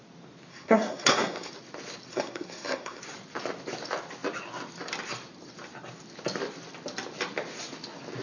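A beagle's sounds up close: a run of short, irregular scuffs and clicks, the loudest just after half a second in.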